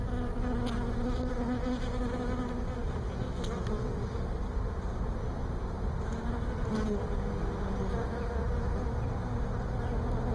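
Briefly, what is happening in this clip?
Honey bees buzzing in flight, their wingbeat hum wavering in pitch and swelling and fading as bees pass close.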